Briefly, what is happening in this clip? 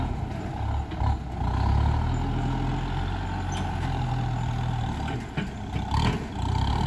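Kubota tractor's diesel engine running under load while its front dozer blade pushes and levels soil, with a few short knocks.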